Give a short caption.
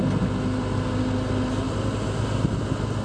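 Hitachi ZX75US hydraulic excavator running steadily as its boom and arm move.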